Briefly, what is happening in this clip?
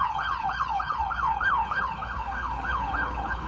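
Emergency-vehicle siren in a fast yelp.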